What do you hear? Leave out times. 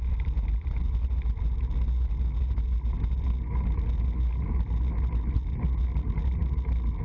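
Steady low rumble of wind buffeting the microphone of a bicycle-mounted action camera.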